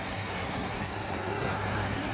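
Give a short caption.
Rain falling on a lawn and garden: a steady hiss with a few scattered drip clicks.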